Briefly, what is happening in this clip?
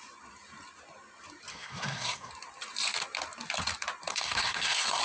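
Cardboard box and tissue paper being handled and torn open.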